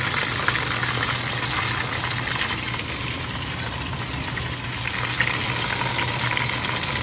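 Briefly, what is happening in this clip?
Canola oil deep-frying battered chicken in a Dutch oven, sizzling and crackling steadily as the pieces are lifted out with tongs, with a few small sharp ticks and a low steady hum underneath.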